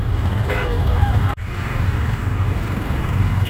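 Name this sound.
traffic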